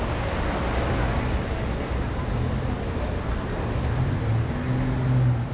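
City street traffic noise: a steady rush of cars on the road alongside the pavement. A low engine hum comes up in the last second or two.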